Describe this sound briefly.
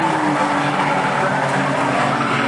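Engines of several bomber-class stock cars racing around an oval in a dense, steady drone. Their notes slide up and down in pitch as the cars accelerate and lift through the turns.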